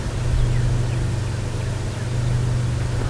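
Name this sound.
background noise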